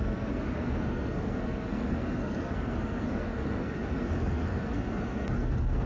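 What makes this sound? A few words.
car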